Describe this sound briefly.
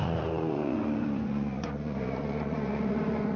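Crop-dusting light aircraft's piston engine passing low overhead.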